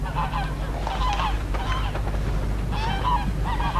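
Geese honking faintly in the background: about five short groups of calls.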